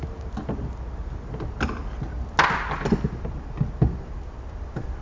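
Plastic interior trim panel on a C5 Corvette being pried off its clips with a pry tool: a run of knocks and clicks, the loudest about two and a half seconds in with a short scraping rasp, over a steady low rumble.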